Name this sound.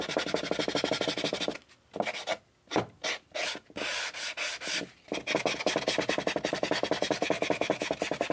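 sanding block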